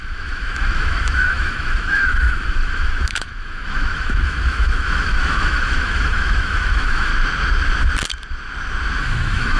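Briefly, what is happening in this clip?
Wind rushing over the microphone of a camera carried on a sled speeding downhill, mixed with the sled sliding and scraping over the snow: a loud, steady rush with a deep rumble and several brief cutouts.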